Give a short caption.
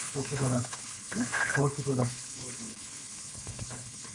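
Food frying in a pan.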